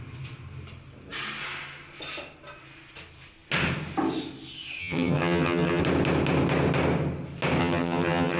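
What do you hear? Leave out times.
Rubber mallet striking a large ceramic floor tile over and over to bed it down into fresh cement mortar.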